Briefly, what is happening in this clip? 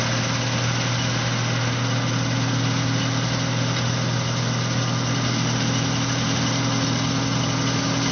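John Deere C670i HillMaster combine harvester running steadily while harvesting wheat: engine hum and threshing machinery.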